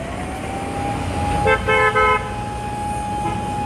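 Road traffic with vehicle horns: a long, steady siren-like horn tone that rises in pitch at the start, holds and then falls away, and a horn beeping in quick short pulses about two seconds in.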